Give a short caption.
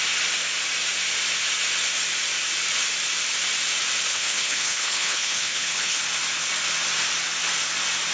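Machining centre cutting a V-groove in a metal block with a NACHI starting drill: a steady, even hiss of the spinning tool and cut, with no rhythm.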